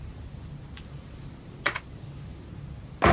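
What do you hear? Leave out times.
A few small sharp clicks, one faint and one clearer.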